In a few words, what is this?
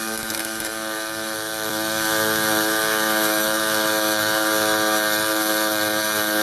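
welding machine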